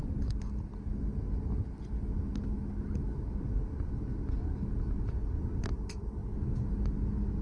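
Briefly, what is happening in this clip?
Inside the cabin of a Boeing 737 MAX taxiing: a steady low rumble with a steady hum from the CFM LEAP-1B engines at taxi power. Two short tones.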